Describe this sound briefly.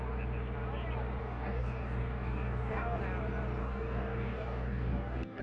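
Several people talking over a steady low mechanical hum, like an engine or generator running.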